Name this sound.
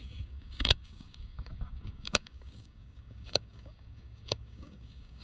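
hoof nippers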